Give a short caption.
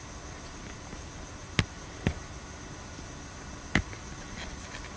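About a dozen small, sharp clicks and taps at irregular times, from one-month-old kittens' paws and claws scrabbling on bedding and toys. Under them runs a steady hiss.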